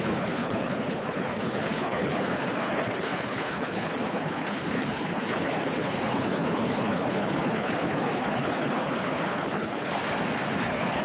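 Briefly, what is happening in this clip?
Sea surf.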